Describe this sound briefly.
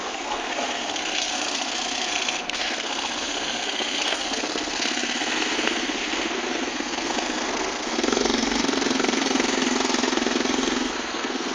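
Linhai ATV engine running while riding over rough ground.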